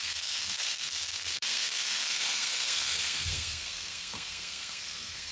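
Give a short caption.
Raw beef stew meat sizzling as it sears in a very hot carbon steel pan greased with beef tallow.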